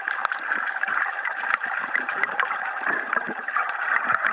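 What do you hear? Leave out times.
Underwater ambience: a steady, muffled gurgling of water, with many scattered sharp clicks.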